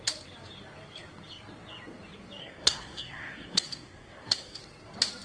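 Five sharp snaps, irregularly spaced, loudest about two and a half seconds in, with small birds chirping in short falling notes between them.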